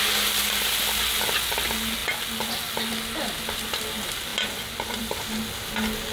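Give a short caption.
Frog legs sizzling in hot oil in a steel wok, stirred with chopsticks that click against the pan.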